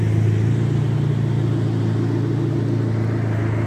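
A car engine idling, a steady low hum that does not change.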